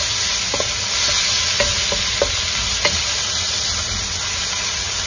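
Sliced onions and shredded carrots sizzling and softening in sesame oil in a wok, stirred with a wooden spatula that gives a few light scrapes and taps against the pan.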